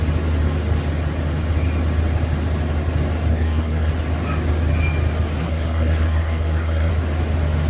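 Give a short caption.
Ride noise inside a 1989 Montgomery gearless traction elevator car travelling up one floor.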